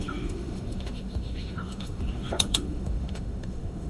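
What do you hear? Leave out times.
Small birds chirping here and there.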